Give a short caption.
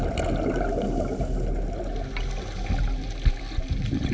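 Underwater audio through a camera housing.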